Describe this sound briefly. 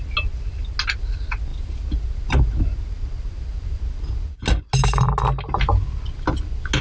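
Scattered metallic clinks and taps of a wrench and socket working on a fuel filter's rear banjo bolt, which is too tight to break loose.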